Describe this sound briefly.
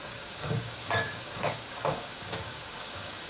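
A kitchen utensil clinking and tapping against a pot on a Russian stove as food is stirred. The sharp clinks come at irregular intervals, several with a short metallic ring.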